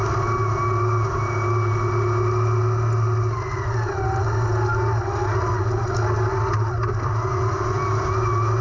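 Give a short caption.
Wingless sprint car engines running hard in a dirt-track race, a loud steady drone whose pitch dips and climbs again a couple of times as the cars go through the turns.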